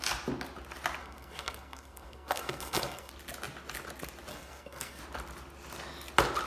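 Cardboard toy box and its plastic packaging being handled and torn open: scattered rustling, crinkling and light tapping, with a sharp knock about six and a half seconds in.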